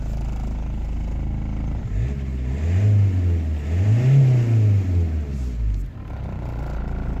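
Ford Focus Mk1 1.8 TDDi four-cylinder turbodiesel engine (BHDA, 75 hp) running, heard from inside the cabin. It is revved twice, about two and a half and four and a half seconds in, each time rising and falling back to a steady idle.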